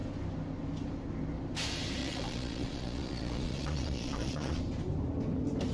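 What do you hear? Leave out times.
The Volvo D7C275 diesel of a 2001 Volvo 7000A articulated city bus, driving a ZF 5HP592 automatic gearbox, runs with a steady low rumble.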